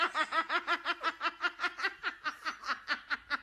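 A person laughing hard in a fast, even run of short high-pitched 'ha' pulses, about seven a second.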